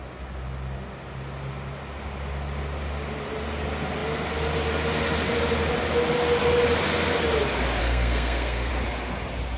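A train running through a railway station, a steady low rumble that grows louder to a peak about seven and a half seconds in. A steady whine sounds from about three and a half to seven and a half seconds in.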